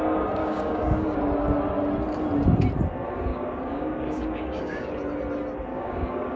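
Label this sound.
singing voice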